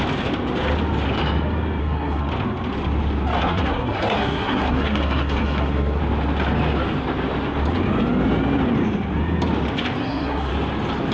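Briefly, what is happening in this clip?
Garbage truck's diesel engine revving up and down.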